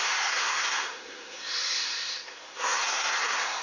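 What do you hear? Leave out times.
A man breathing hard and in time with slow ab crunches.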